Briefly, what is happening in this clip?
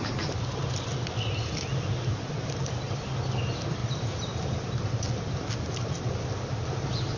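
Pomegranates being broken apart and picked by hand, with scattered light clicks and crackles of rind and seeds pattering onto a heap of seeds in a bowl. Faint bird chirps come in now and then.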